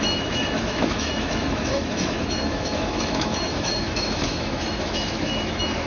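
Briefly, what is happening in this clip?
Diesel switcher locomotive running as it slowly pulls a short train of passenger coaches past.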